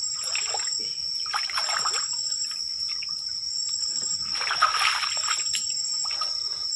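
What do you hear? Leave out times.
Water splashing and sloshing in irregular bursts as a man standing in the water hauls up a fish net.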